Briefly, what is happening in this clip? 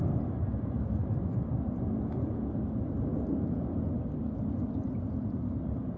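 Distant rumble of a Boeing 777-300ER's GE90 jet engines as the airliner rolls along the runway.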